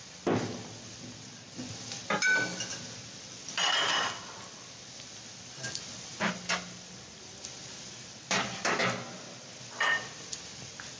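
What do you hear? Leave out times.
Spinach-and-paneer rolls deep-frying in hot oil in a wok, a steady sizzle, nearly done.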